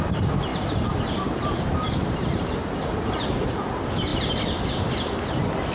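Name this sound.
bird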